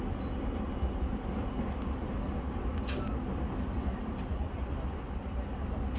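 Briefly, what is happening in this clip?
Inside a motor car of a JR East E217 series electric train running along: a steady rumble of wheels on rail with a motor hum holding one pitch, and a few faint clicks.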